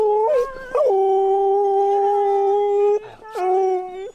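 A talkative husky howling in long, steady-pitched calls: a short call with a jump in pitch, a long held call of about two seconds, then a shorter one near the end.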